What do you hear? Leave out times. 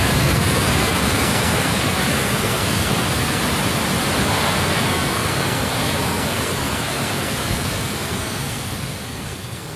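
A steady rushing hiss with some low rumble underneath, like an outdoor soundscape recording.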